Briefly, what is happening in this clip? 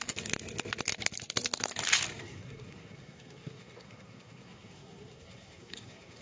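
A car tyre crushing a hard plastic toy jet ski.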